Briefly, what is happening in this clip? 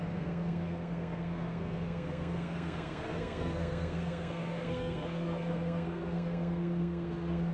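Busy indoor exhibition-hall ambience: a steady low hum with faint crowd chatter.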